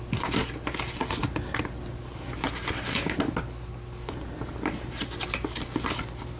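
Paper instruction booklet being handled and its pages turned: irregular crisp rustles and flicks of paper, with a brief lull about halfway through.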